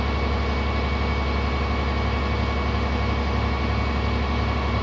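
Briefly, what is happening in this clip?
The 10.8-litre six-cylinder diesel of a 1999 International Paystar 5000 bucket truck running steadily with a thin high whine over it while the boom is worked.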